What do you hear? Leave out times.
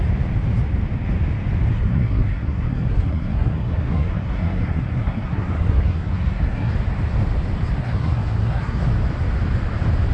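A car driving along: a steady low rumble of engine and tyre road noise that does not let up.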